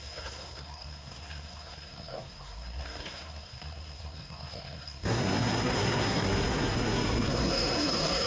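Low background with faint scattered ticks, then about five seconds in a sudden, steady rush of flowing stream water that grows gradually louder, with a high hiss joining near the end.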